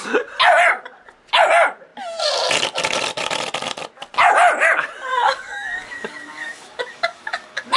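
Scottish terrier puppy barking in short, sharp barks, again and again. Near the middle comes a raspy fart noise about two seconds long from a whoopee cushion, and the puppy barks back at it.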